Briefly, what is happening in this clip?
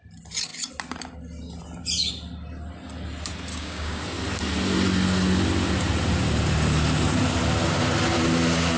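Small birds chirping over a steady low hum of outdoor traffic.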